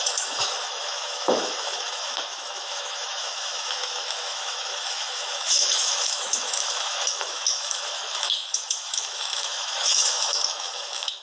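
Onion bondas deep-frying in hot oil in a kadai: a steady sizzle with scattered crackles and pops, louder about five and a half and nine and a half seconds in. It cuts off shortly before the end.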